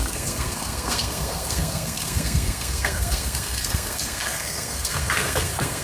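Steady rush of running water from the hailstorm's runoff, with scattered light ticks over it.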